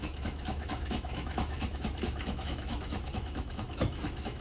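Wire whisk beating thin cake batter in a glass mixing bowl: fast, even strokes, several a second, working lumps out of the batter. A steady low hum runs underneath.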